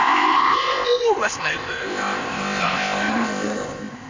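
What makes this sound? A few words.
car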